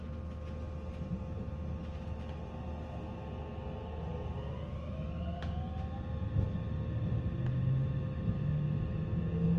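Meitetsu 3150 series electric train pulling away: the inverter-driven traction motors whine, and several tones rise in pitch together between about three and six seconds in, then hold steady as the train gathers speed. Lower tones climb in steps later on, with a few wheel knocks near the end.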